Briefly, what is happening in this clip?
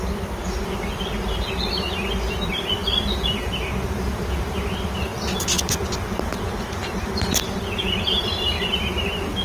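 Honeybee swarm in flight, thousands of bees buzzing in a steady drone: a colony swarming, flying out to find a new home.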